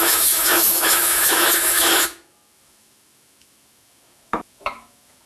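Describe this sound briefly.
Compressed-air blow gun blasting dust and chips out of an aluminium vacuum gripper profile.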